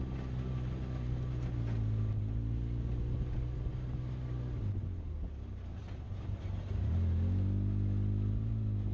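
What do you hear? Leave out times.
Side-by-side UTV engine running as it is driven, its pitch rising and falling with the throttle.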